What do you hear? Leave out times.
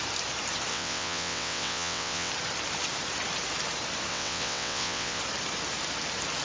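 Steady rain: an even hiss of falling rain with small drop ticks here and there, fairly quiet.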